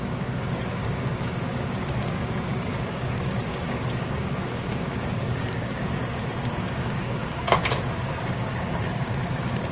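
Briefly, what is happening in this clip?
A pot of Andong braised chicken (jjimdak) cooking on the stove.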